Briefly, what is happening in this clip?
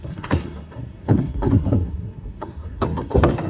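Large plastic shed wall panels being handled and taken down.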